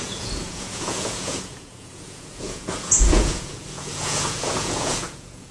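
Karate gi rustling and swishing as a person steps and throws a strike, with bare feet moving on a wooden floor. A soft thump comes about three seconds in.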